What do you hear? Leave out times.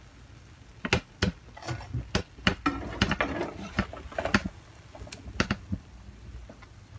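Metal tongs clicking and tapping against a non-stick frying pan as fried bread slices are pressed to squeeze out the ghee.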